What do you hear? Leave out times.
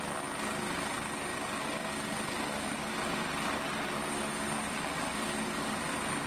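Eurocopter EC145 helicopter running on the ground before lift-off. The rotor beats steadily under a constant high turbine whine from its twin turboshaft engines.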